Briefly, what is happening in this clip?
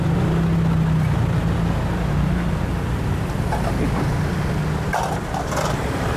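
Congested street traffic.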